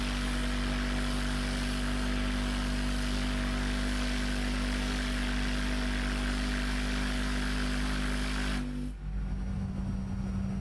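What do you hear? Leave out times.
Homemade steel organ-pipe steam whistle, 8 inches across with a 72-inch bell, blown in three long blasts.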